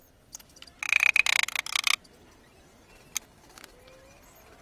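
A brief jangling clatter about a second in, lasting about a second, with a few faint clicks around it.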